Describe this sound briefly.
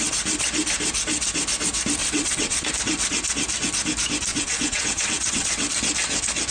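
A hard, abrasive hand eraser rubbed rapidly back and forth on airbrushed paper, scrubbing off overspray paint.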